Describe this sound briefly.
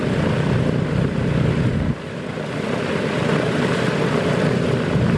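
Douglas DC-3's radial engine running steadily just after startup, one engine only, the other still stopped.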